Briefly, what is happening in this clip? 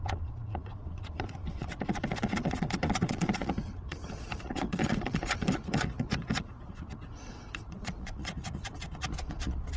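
Ratchet wrench clicking in quick runs while a nut is worked at the top of the strut.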